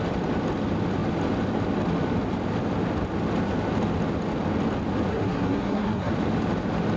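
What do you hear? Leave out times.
Car driving at a steady speed on a paved road: a constant engine hum and tyre noise.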